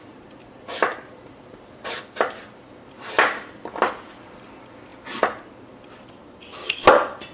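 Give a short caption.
Kitchen knife cutting eggplant pieces into strips on a plastic cutting board: about ten separate cuts at uneven intervals, each a sharp knock of the blade against the board.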